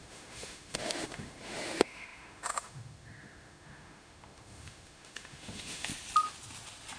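Dry leaves and undergrowth rustling and crackling in a few separate bursts, with one sharp snap about one and a half seconds in, and a short bird chirp about five and a half seconds in.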